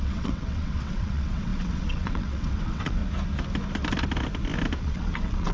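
Steady low rumble of machinery heard inside a Boeing 787-8's passenger cabin on the ground while the aircraft is being de-iced, with scattered light clicks and knocks.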